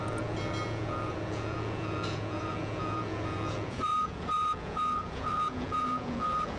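Reversing alarm of a BelAZ-75710 mining dump truck beeping steadily, a bit over two beeps a second, as the truck backs up, over the low drone of its diesel engines. The beeps become much louder about three and a half seconds in.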